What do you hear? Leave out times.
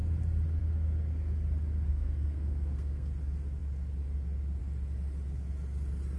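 Road and engine rumble of a moving car heard from inside its cabin.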